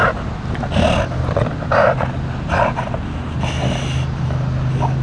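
A bully-breed dog breathing hard through its nose and mouth, a short noisy breath about once a second, its muzzle pressed into a canvas bite sleeve.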